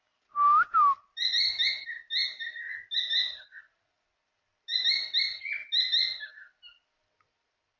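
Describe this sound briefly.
Cockatiels calling.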